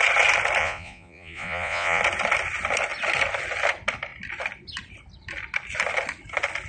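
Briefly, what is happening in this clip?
Toy RC dump truck.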